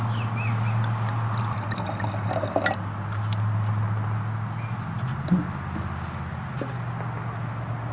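Wine poured from a bottle into a stemmed wine glass, a soft trickle and splash over the first several seconds, over a steady low hum.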